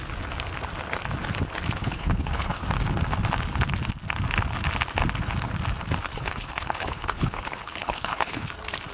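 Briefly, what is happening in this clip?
Wind buffeting a moving camera's microphone, a steady low rumble under a dense, even crackle of handling noise.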